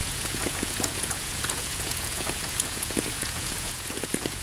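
Steady rain falling on a surface, with scattered individual drops ticking through it.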